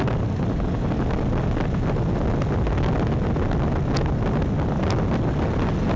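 Heavy wind buffeting on a hand-held camera's microphone while riding on a motorcycle at road speed, with engine and road noise underneath.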